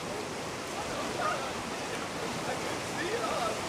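Fast river rapids rushing steadily, with faint voices a couple of times underneath.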